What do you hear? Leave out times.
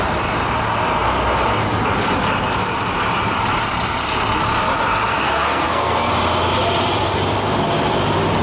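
Street traffic noise with the diesel engine of a Nova Bus LFS articulated city bus running as the bus drives through the intersection, the engine hum growing a little louder as it comes close.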